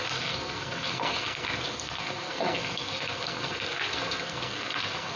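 Rice-flour-battered cutlets deep-frying in hot oil on a high flame, a steady sizzle and bubbling as they crisp, with a few sharp clicks.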